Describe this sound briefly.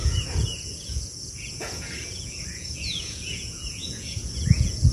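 Many birds chirping and calling from the trees in short, scattered calls over a steady high insect drone. Now and then there is a low rumble.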